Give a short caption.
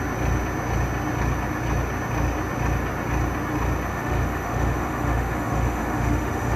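YK3180 CNC gear hobbing machine cutting a gear: a steady mechanical running sound with a regular low throb and a few thin high tones.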